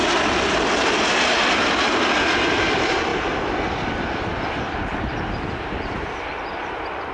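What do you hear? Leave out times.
Airbus A330-300 jet airliner landing, its engines running loud with a thin high whine that slowly falls in pitch.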